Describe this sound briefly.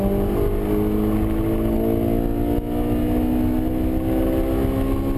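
Honda S2000 (AP1) 2.0-litre four-cylinder engine heard from inside the cabin while lapping a race track. The engine note rises and falls with throttle and speed through the corners.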